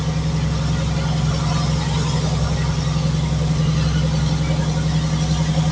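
A heavy truck's engine running steadily at a constant pace with an even low drone, heard from the cab with road and wind noise over it.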